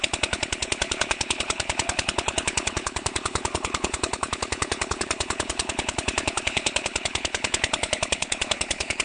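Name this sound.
diesel engine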